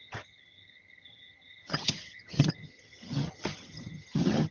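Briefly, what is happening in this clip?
Handling noise of a phone rubbing and knocking against clothing and a fluffy fabric.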